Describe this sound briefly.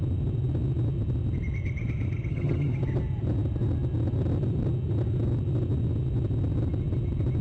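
Steady low rumble of wind on an outdoor camera's microphone.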